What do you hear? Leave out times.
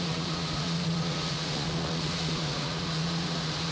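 Motorboat engine running steadily at cruising speed, a constant low drone, mixed with rushing wind and water noise as the boat moves along.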